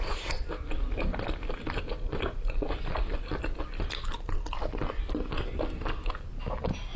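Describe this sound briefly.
Close-miked chewing and biting on braised pig trotter, with a steady run of wet, sticky mouth clicks and lip smacks and occasional crunchy bites. A faint low hum sits underneath.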